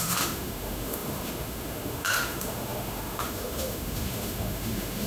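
A few short, sharp clicks and crackles as panipuri are filled: a steel spoon knocking against a steel bowl and against crisp, hollow puri shells. Two come close together near the start, a louder one just past two seconds in, and a small one about a second later.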